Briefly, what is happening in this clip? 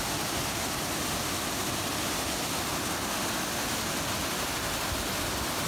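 Steady rushing roar of a tall waterfall plunging onto rocks, mixed with a shallow stream running over stones.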